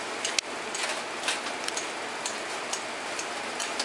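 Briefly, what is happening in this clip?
Irregular light clicks and taps of potatoes being crushed and mixed by hand in a metal baking dish, over a steady hiss.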